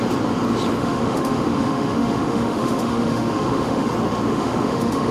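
Steady background hum of a small room, with a few faint clicks of trading cards being flipped through by hand.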